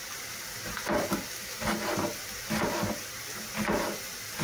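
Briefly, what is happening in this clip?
Kitchen knife chopping green peppers on a wooden cutting board.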